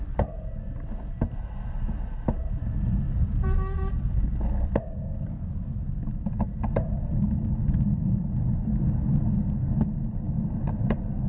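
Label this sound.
wind noise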